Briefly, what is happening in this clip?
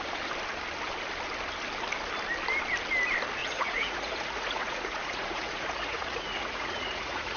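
Shallow mountain creek rushing steadily over stones, with short high chirps and trills now and then.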